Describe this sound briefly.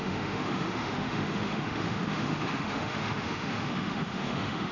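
BMP-1 infantry fighting vehicle driving off-road, its UTD-20 V6 diesel engine running steadily under load together with the noise of its tracks.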